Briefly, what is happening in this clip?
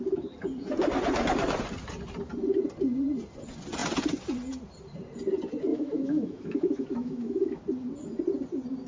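Several pigeons cooing continuously in low, overlapping coos.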